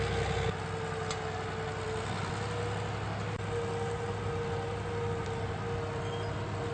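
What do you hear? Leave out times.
Heavy tracked trench-digging machine working under load.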